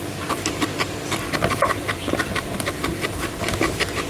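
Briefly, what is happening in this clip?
Guinea pig chewing and pulling at hay close to the microphone: rapid crunching and rustling clicks, with a few louder crunches.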